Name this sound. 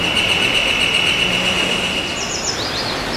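bird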